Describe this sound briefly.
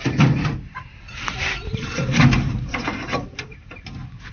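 Ratchet wrench on a socket extension clicking rapidly as the radiator's securing bolts are wound out.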